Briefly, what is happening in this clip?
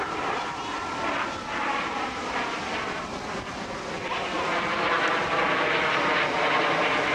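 Blue Angels F/A-18 Hornet jets flying past at an air show: a loud, swirling roar whose tone sweeps down and back up as the jets pass.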